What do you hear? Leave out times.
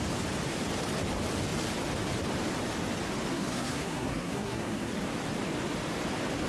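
Steady, even rushing noise with no tones or distinct events, swelling only slightly now and then: a continuous masking noise track of the kind laid under subliminal audio.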